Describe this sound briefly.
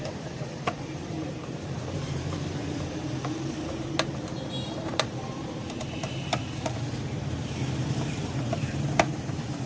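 Screwdriver driving screws into a plastic switchboard cover, with scattered sharp clicks as the tip and screws turn and seat, over a steady low background rumble.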